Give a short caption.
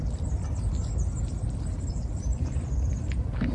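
Outdoor park ambience.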